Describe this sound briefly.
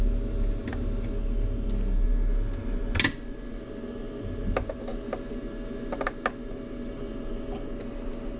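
Scattered clicks and taps of an ECL82 vacuum tube being pulled and seated in an Amplitrex AT1000 tube tester and of the tester's keypad being pressed, over a steady hum with a faint steady tone.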